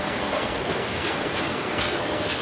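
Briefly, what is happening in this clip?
Freight train's cars rolling slowly past at close range: a steady rumble and rattle of steel wheels on the rails.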